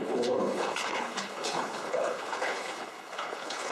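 Sheets of paper being leafed through and turned, a string of short rustles and light knocks, with a little murmured speech among them.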